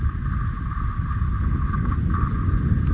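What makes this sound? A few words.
wind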